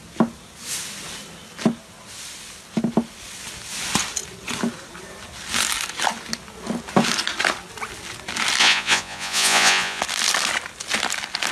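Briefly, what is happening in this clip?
Hands squishing and stretching thick slime, giving irregular sticky crackles and squelches.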